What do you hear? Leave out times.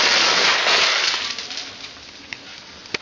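Coal being shovelled to stoke a coal-fired boiler furnace.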